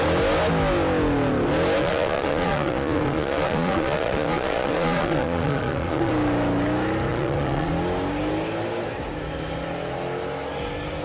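Porsche 718 Cayman's turbocharged flat-four through a Fi valved catback exhaust with catless downpipe, blipped in a quick series of revs, then one longer rev and a steady rise in pitch as the car pulls away.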